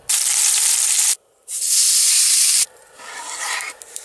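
Beef steak sizzling on a hot pan: two loud stretches of sizzling that each start and stop abruptly, then a quieter sizzle with a couple of light clicks near the end.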